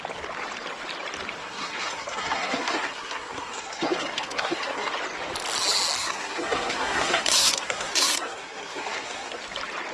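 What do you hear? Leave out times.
Steady rush and gurgle of river current flowing around a wading angler.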